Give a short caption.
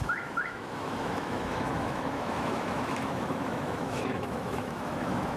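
A steady rushing noise throughout.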